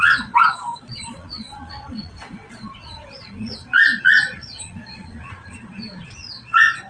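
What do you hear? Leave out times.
A dog yapping in short runs of two to four barks.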